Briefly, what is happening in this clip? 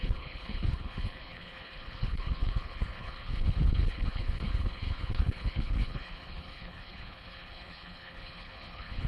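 Small outboard motor running steadily as the boat moves.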